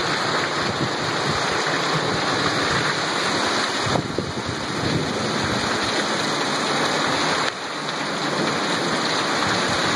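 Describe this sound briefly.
Torrential rain pouring down, a dense steady hiss of heavy rain on the ground and surfaces.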